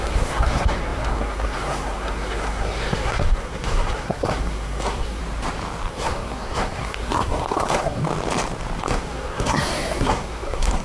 Świeradów-Zdrój, Polen - Hotel courtyard
Poland, 20 January